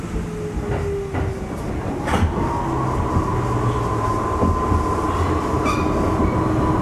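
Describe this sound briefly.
Kintetsu 1810 series electric train running, with the motor and gear whine of motor car Mo 1826 and the rumble of its wheels on the rails. The whine falls slowly in pitch as the train slows.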